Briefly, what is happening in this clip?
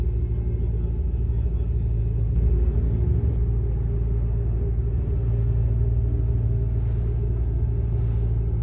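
Tour boat's engine running with a steady low rumble.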